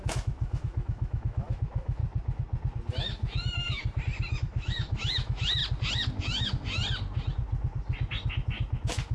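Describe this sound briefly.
A small engine running steadily with a rapid, even low thumping.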